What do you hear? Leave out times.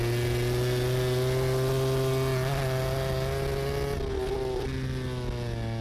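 MotoGP racing motorcycles' four-cylinder four-stroke engines at high revs.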